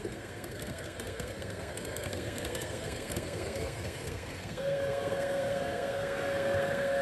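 Lionel O-gauge model train rumbling along three-rail track as its wheels roll past. From about five seconds in, the approaching locomotive's sound system plays a held horn note lasting a few seconds, and the sound grows louder.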